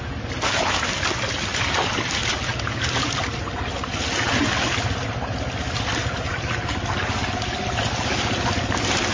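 Water splashing and sloshing as a net full of large fish is dragged through shallow water, with several sharper splashes along the way, over a steady low hum.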